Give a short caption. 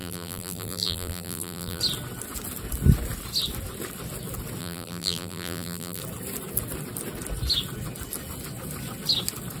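Guinea pigs munching fresh grass close up: irregular low crunching and rustling of chewing and grass blades.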